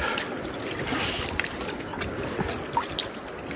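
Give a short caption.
Small waves lapping and gurgling against a rocky lake shore, with a few light clicks scattered through.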